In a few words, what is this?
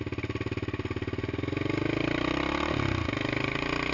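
motorcycle engine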